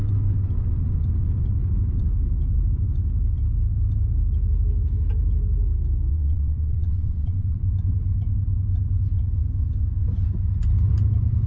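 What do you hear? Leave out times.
Interior sound of a 1980 Pontiac Trans Am with the turbocharged 4.9 V8 under way: a steady low engine rumble mixed with tyre and road noise.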